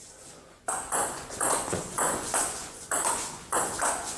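Table tennis rally: the ball clicking sharply off the bats and bouncing on the table, a quick regular run of about two clicks a second that starts about a second in.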